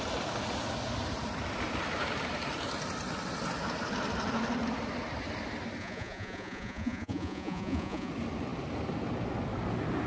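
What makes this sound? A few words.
roller coaster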